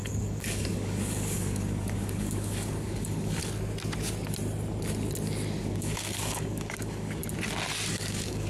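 Clicks, taps and scrapes from a plastic bait jar being handled, growing busier in the second half. A steady low hum runs under them throughout.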